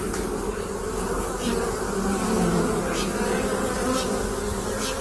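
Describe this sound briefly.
Honeybees buzzing around their hive: a faint, steady hum in which the pitch of individual bees flying past wavers up and down.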